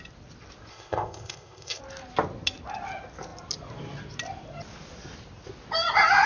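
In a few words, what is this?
rooster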